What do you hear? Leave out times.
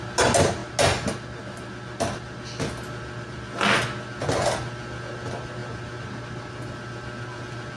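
Metal tailor's ruler knocking and scraping as it is set down and shifted on fabric over a table: several short sharp clatters.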